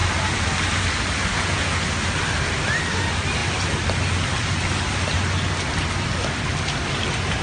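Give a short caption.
Steady hiss of water running across a shallow plaza splash fountain, over a constant low hum.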